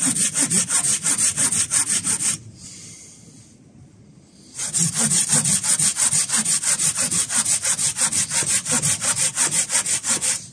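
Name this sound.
hand saw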